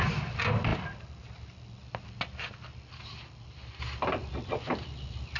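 Scattered knocks and footfalls as a person climbs off an ATV and steps down from a utility trailer, the loudest thumps coming in the first second and fainter single knocks after.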